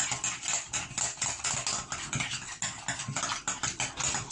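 Glue and bicarbonate of soda slime mixture being beaten in glass bowls: rapid, irregular clicking and scraping against the glass.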